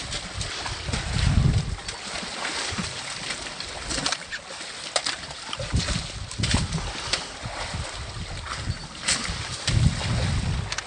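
Muddy water sloshing and splashing as elephants wade and drink in a shallow waterhole, with a few short splashes. Low rumbles swell up about one and a half seconds in, again midway and near the end.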